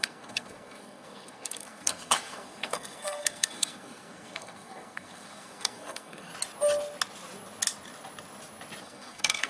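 Irregular sharp clicks and taps of small plastic and metal parts being handled: a screwdriver working on a mobile phone's circuit board, then plastic brackets pried off the board and set down on a wooden tabletop.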